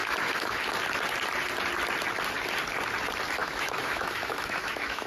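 Audience applause: many hands clapping together, gradually dying down near the end.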